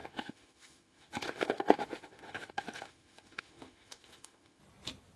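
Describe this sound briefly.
Pressed eyeshadow being scraped out of its palette pans with a spatula and crushed into slime.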